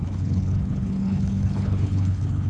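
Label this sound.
trolling motor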